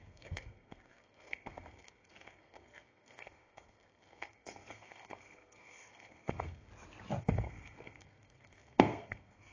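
Hand kneading soft yeast dough in a stainless steel bowl: irregular squishes, tearing and slapping noises, with a few dull thumps and one sharp knock about nine seconds in.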